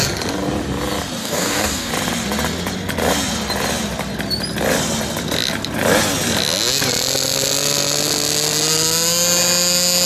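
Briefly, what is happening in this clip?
Tuned two-stroke scooter engine, typical of a big-bore Honda Dio.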